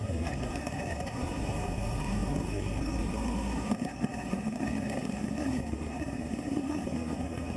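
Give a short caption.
Midget race car engine, picked up by a camera mounted on the car, running at a steady pitch.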